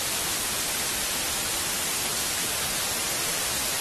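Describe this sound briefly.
Loud, steady static hiss like white noise, brightest in the high frequencies and unchanging throughout, with no other sound.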